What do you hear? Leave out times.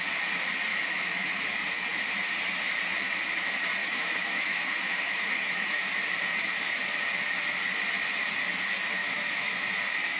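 Large horizontal band sawmill blade cutting through a big log, a steady high hissing whine of the blade in the wood that shifts slightly in level a few times.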